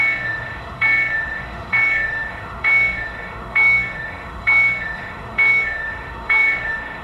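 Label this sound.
crossing bell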